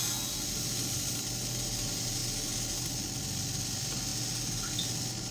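Small motor and rubber belt drive turning a robot's spinning range-finder head, a steady whirring hiss.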